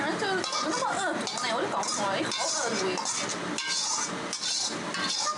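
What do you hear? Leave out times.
Metal spatula stirring red-braised pork and potatoes in a sizzling wok.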